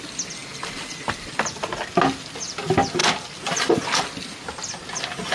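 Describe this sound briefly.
A series of sharp knocks.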